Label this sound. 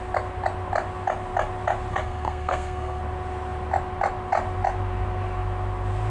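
parrot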